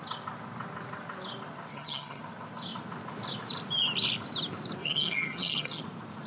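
Birds chirping: a short, high, falling call repeated about once a second, with a busier burst of varied notes a little past the middle, over a steady low rumble.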